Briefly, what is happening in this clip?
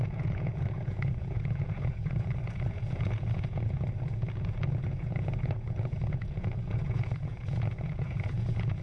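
Steady low rumble of wind on the microphone, mixed with water rushing and splashing past the hulls of a Prindle 16 catamaran under sail.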